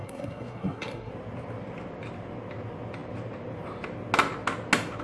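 Small clicks and taps of a CPU cooler's metal mounting bars being fitted onto the motherboard's standoffs, with a quick run of sharper clicks about three-quarters of the way through.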